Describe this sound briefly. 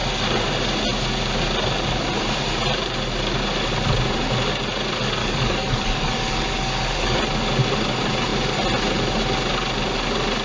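Coast Guard Dolphin helicopter hovering low overhead: steady, loud rotor and turbine noise with a high whine, and rotor downwash buffeting the microphone.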